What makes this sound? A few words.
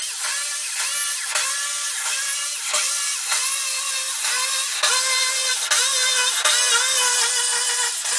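angle grinder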